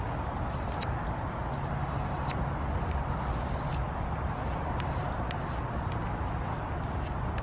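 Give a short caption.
Spoon-carving knife being stropped on a hand-held leather strop: soft strokes with a few faint clicks over a steady outdoor hiss.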